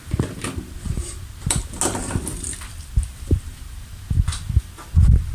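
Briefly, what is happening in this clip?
Cut fruit tipped from a bowl into a stainless steel saucepan.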